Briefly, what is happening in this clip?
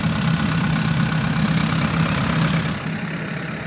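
John Deere S670i combine harvester running with a steady engine hum.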